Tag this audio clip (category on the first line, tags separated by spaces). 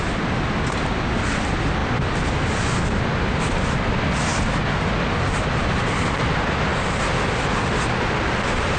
Soundscapes > Nature
beach climbing dunes kids waves